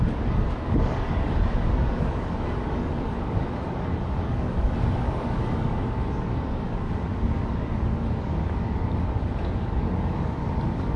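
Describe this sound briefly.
City street ambience: a steady low rumble of road traffic.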